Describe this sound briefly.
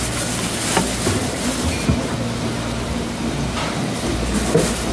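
Thin clear plastic bag crinkling and rustling as it is packed and gathered to be tied.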